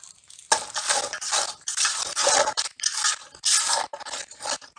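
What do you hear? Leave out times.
A hand mixing raw prawns with spice pastes, green chillies and oil in a stainless steel bowl.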